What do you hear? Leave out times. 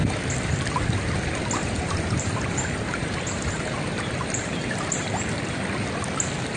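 Shallow, rocky creek flowing over stones in a steady rush of water.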